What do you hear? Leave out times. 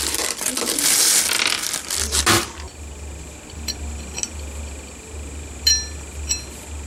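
A thin plastic bag crinkling and rustling as it is handled and unwrapped from the iron's handle, in long spells.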